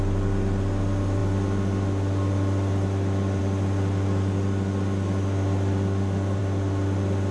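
Steady cabin drone of a propeller aircraft in flight: a deep constant hum with a few higher steady tones over an even hiss.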